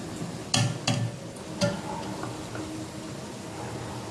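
Stainless-steel slotted spoon clinking against a steel bowl and plate as syrup-soaked imartis are lifted out and set down: a few sharp metal clicks, the loudest a little under a second in, over a steady faint hiss.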